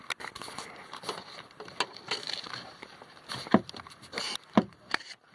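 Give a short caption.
2004 Dodge Grand Caravan driver-door power window motor being handled and worked loose inside the door by hand. Irregular plastic clicks, scrapes and knocks with rustling.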